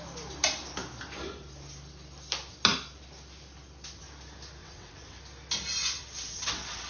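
Kitchen clatter of dishes and utensils being handled: scattered sharp clinks and knocks, the loudest about two and a half seconds in and a cluster of them around six seconds.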